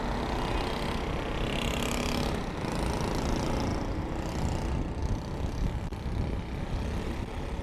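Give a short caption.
Street traffic.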